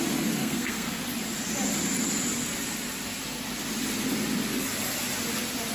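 Steady low rushing background noise of an indoor hall, with faint voices of people nearby.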